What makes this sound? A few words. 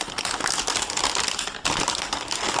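tissue paper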